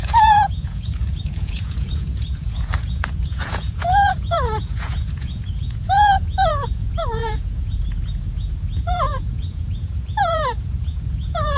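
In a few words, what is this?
monkey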